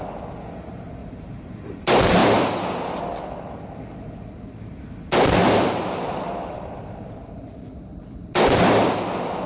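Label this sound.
gunshot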